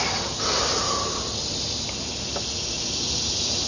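A man breathing hard from the exertion of pistol squats: a breath of about a second at the start, a second shorter one just after, then a faint click about two and a half seconds in.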